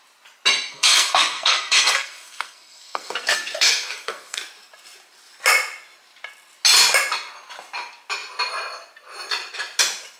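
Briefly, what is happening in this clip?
Dishes, pots and utensils clattering in bursts of knocks and clinks as they are handled and set down on a kitchen counter.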